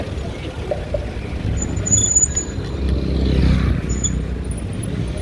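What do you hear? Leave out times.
Slow-moving town road traffic heard from among the vehicles.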